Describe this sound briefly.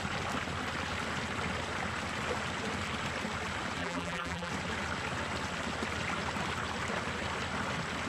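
Water gushing out of a large culvert across its slab and splashing into the pool below.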